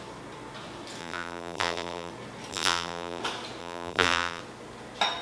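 A kitchen drawer being opened and shut and cutlery clattering as a fork is fetched: a string of about seven short, sharp knocks and clinks, the loudest a little past the middle.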